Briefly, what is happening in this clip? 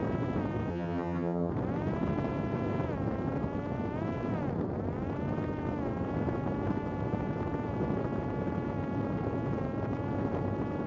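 Parrot Disco's electric motor and pusher propeller whining in flight over a rush of wind.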